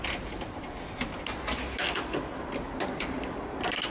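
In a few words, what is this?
gas strut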